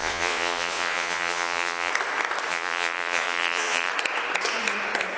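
Audience applauding: many hands clapping steadily, stopping fairly abruptly near the end.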